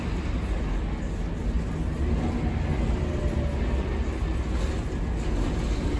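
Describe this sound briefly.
Interior ride noise of a Scania K230UB low-floor bus, heard from the rear seats.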